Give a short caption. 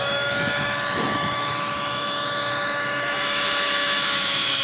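Align T-Rex 700 radio-controlled helicopter in flight, a steady whine from its motor and rotor.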